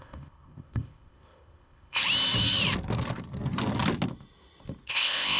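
Electric drill drilling, run in two bursts with its motor whining up to speed and back down; the second burst is shorter.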